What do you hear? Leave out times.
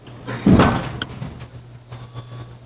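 Light clicks and taps of handling noise.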